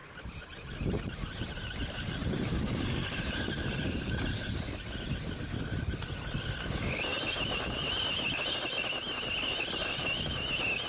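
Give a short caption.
Small radio-controlled off-road car driving and spinning on loose dirt and gravel.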